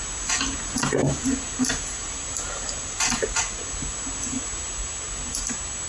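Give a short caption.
A handful of faint, irregular small clicks of steel lock-picking tools against the cylinder of an Evva EPS slider lock.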